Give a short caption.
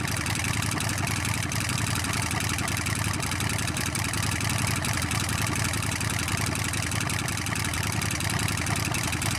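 2011 Harley-Davidson Sportster Nightster's 1200 cc V-twin idling steadily through Vance & Hines aftermarket exhaust pipes.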